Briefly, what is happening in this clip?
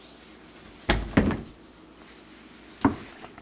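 Irregular knocks and thuds of cardboard board books being pulled off and pushed back onto a wooden bookshelf by a toddler's hands, about a dozen separate bumps with no steady rhythm.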